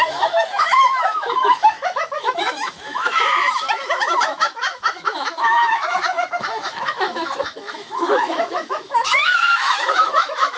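Several women laughing together, overlapping giggles and chuckles, dipping briefly and then swelling louder near the end.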